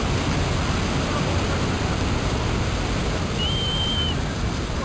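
Steady rush of surf and wind buffeting the microphone. About three and a half seconds in, a short, high, steady whistle sounds for under a second.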